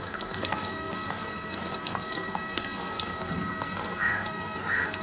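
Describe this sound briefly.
A thin stream of water from a small homemade battery-powered pump pours steadily into a plastic tub of water, with a faint steady whine behind it. Groups of short, high chirp-like calls come now and then.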